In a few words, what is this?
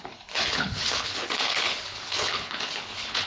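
plastic packaging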